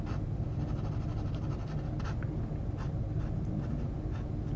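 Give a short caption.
Fine-tip pen scratching on drawing paper in many short, quick strokes while inking in small details, faint, over a steady low hum.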